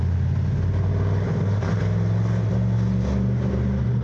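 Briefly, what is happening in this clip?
Dirt late-model race car's engine running steadily as it laps a dirt oval: a constant low drone with only small changes in pitch.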